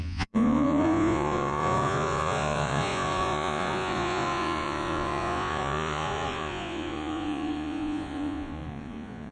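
Sports car engine revved up sharply about half a second in and held at high revs, wavering a little, then easing slightly before it cuts off near the end. The car is in deep snow.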